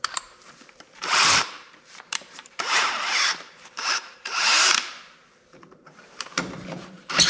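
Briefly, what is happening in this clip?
Corded drill with a long masonry bit running under heavy pressure, boring through a workbench's steel plate.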